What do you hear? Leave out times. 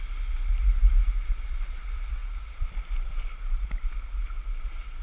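Shallow stream water rushing over a granite slab, heard from a camera sliding down it at water level.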